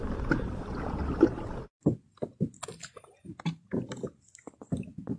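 A steady low rush of wind and water on the microphone of a fishing kayak. About one and a half seconds in it cuts off suddenly, leaving faint scattered taps and ticks of small water slaps against a kayak hull.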